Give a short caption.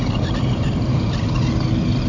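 Radio-controlled scale crawler's electric motor and gears whining as it drives over grass and dirt.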